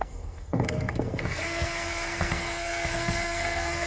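A small electric power tool, drill-like, running steadily at one speed for about three seconds. A knock comes just before it starts.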